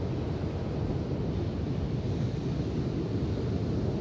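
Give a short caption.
Heavy surf breaking on the shore in a continuous rushing wash, with wind rumbling on the microphone.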